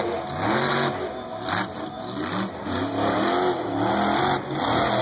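Monster truck's supercharged V8 engine revving hard, rising and falling in pitch again and again in a series of quick blips of the throttle as the truck drives across the dirt.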